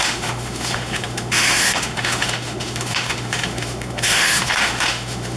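A sheet of paper being sliced with the plain-edge blade of a CRKT No Time Off folding knife as a sharpness test. Two drawn-out hissing cuts come about one and a half seconds in and again about four seconds in, with paper crackle and rustle between them.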